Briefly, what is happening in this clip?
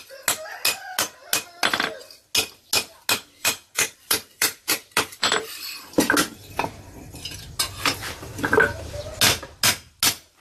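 Hand hammer striking a red-hot steel axe head on an anvil while forging it back into shape.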